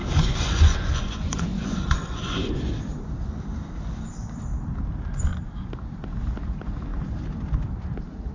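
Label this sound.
handling noise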